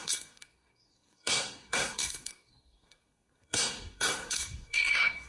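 Farrier's hammer striking a steel nail stamp on a horseshoe on the anvil, stamping the nail holes: about ten sharp metallic blows in groups of two or three, each with a brief ring. A blow near the end rings on longer.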